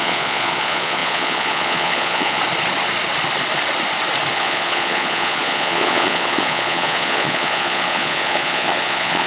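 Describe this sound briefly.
River water rushing steadily, a loud unbroken noise with no change in level.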